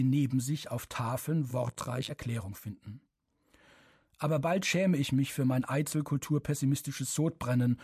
Produktion: Deutschlandradio Kultur/Norddeutscher Rundfunk 2009